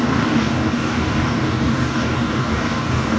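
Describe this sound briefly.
A steady mechanical hum, like a fan running, with an even tone and no change throughout.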